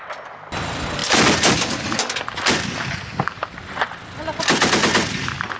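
Truck-mounted heavy machine gun firing in repeated bursts of rapid shots, starting about half a second in.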